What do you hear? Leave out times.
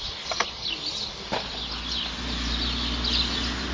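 Small birds chirping over and over in short high notes.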